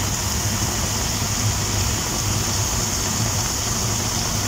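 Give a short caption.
Pişi dough rounds deep-frying in hot vegetable oil in a pan: a steady, even sizzle of bubbling oil.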